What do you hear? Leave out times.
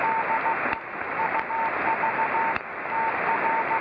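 Morse code (CW) beacon from the VO-52 amateur satellite's Dutch transponder, received on a Yaesu FT-817: a single steady tone keyed on and off in dots and dashes over loud receiver hiss. The hiss dips briefly several times.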